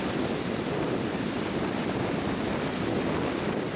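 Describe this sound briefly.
Heavy hurricane-driven surf breaking and washing ashore in a steady, dense roar, with wind buffeting the microphone.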